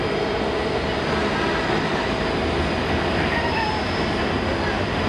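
Steady jet aircraft noise from a Boeing 777-200ER under tow by a pushback tug: an even low rumble with a faint high whine and no break.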